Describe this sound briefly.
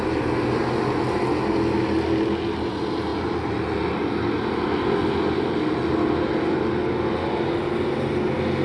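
Several dirt-track stock cars racing around an oval. Their engines run hard together, the pitch rising and falling as the cars accelerate down the straights and ease into the turns.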